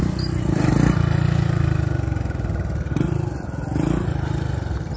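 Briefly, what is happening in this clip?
Small motorcycle engine revving up and down repeatedly while the bike is ridden in wheelies; the pitch climbs and falls several times.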